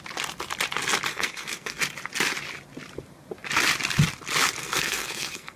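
Plastic bacon packaging crinkling and rustling as it is handled and opened, in irregular bursts, with a single dull thump about three and a half seconds in.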